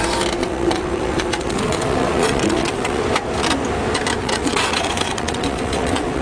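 Heavy-equipment diesel engine running, its pitch stepping up about two seconds in as it revs, with scattered knocks and clanks over it.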